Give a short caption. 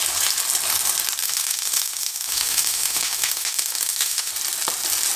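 Egg-battered oyster pancakes sizzling in oil in a frying pan, with scattered pops and clicks as a wooden spatula and chopsticks turn them over.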